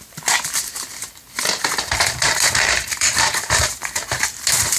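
Plastic shrink wrap being peeled and crumpled off a DVD case, crinkling and crackling. There are a few light clicks at first, then dense crinkling from about one and a half seconds in.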